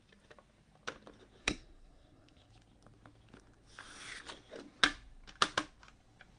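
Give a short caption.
Plastic CD jewel case being handled and opened on a wooden table: a string of sharp plastic clicks and clacks.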